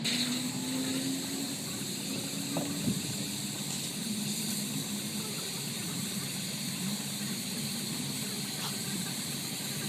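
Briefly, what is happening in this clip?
Airless paint sprayer hissing steadily as it sprays a top coat onto shed siding through a spray gun on an extension pole. The spray cuts in and out briefly.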